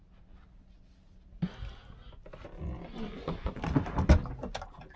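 Welsh corgi lapping water from a floor bowl, a run of quick irregular wet clicks that starts a little after a second in, with a few knocks among them.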